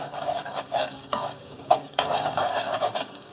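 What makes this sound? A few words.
stirring pan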